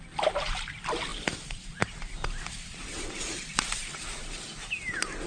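Light water splashing and scattered small clicks, with one short falling whistle-like call about four and a half seconds in.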